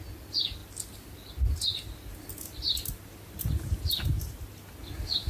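A small bird chirping, a short falling call repeated about once a second, with faint low rumbles underneath.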